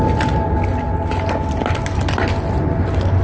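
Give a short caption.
Dogs chewing and crunching raw pig's feet and frozen tilapia.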